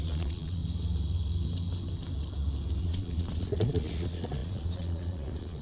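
Radio-controlled rock crawler creeping slowly up a rock crack under its electric drive: a faint, thin, steady high whine over a low hum. The whine drops out about three seconds in and returns near the end.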